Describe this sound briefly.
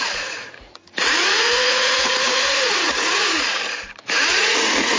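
Greenworks Pro 80V cordless electric chainsaw with an 18-inch bar cutting off branches in about eight short cuts. Each cut starts with the motor's whine spinning up and ends with it winding down, and the saw goes quiet between cuts.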